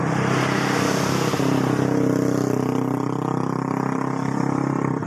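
A motor vehicle driving past on a road, its engine and tyre noise swelling, with the engine note sliding down in pitch as it goes by.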